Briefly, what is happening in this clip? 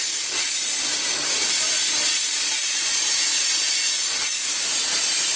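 Freight train's covered hopper cars rolling past close by: a steady wheel-on-rail rushing noise, strongest in the high pitches, with faint high steady tones over it.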